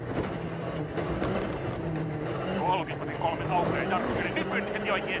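Onboard sound of a Volkswagen Polo R WRC rally car, its 1.6-litre turbocharged four-cylinder engine running at speed on a gravel stage, with a steady engine note under road noise.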